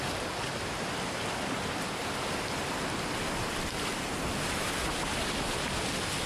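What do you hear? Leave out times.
Whitewater rapids rushing around a kayak.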